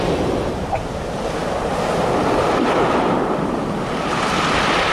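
Sea waves breaking and washing up over a pebble beach, swelling and easing, with wind rumbling on the microphone.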